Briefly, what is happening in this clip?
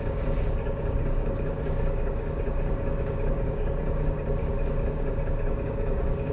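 Mercedes-Benz city bus's engine idling steadily while the bus stands, heard inside the passenger cabin as an even drone.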